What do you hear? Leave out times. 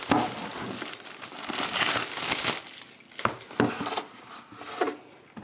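Clear plastic shrink wrap crinkling and crackling as hands peel it off a sealed cardboard box of trading cards.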